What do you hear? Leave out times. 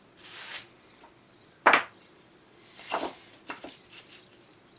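Short lengths of planed wood being picked up and set down on a workbench, clacking against the bench and each other in several separate knocks.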